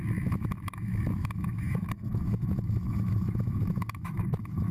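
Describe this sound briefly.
A mountain bike rolling fast down a rocky dirt trail: steady low rumble of wind buffeting the camera's microphone and tyres on dirt, with frequent small rattles and knocks as the bike goes over rocks.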